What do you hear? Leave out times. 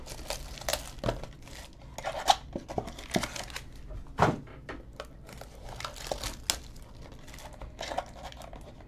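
A trading-card mini-box and its silver foil packaging being torn open and crinkled by hand: a run of short, irregular tearing and rustling sounds.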